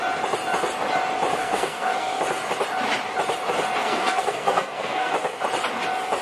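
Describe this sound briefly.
Level-crossing warning bell ringing in even, repeated dings while a DF200 diesel-electric freight locomotive passes with a heavy low engine rumble.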